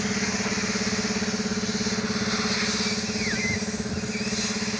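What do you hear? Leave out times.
Compressed air hissing from a hose nozzle as it is blown through a large cylindrical heavy-duty air filter element from the sugarcane harvester, over an engine running steadily.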